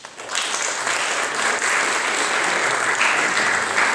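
Audience applauding, the clapping swelling in about half a second in and then holding steady.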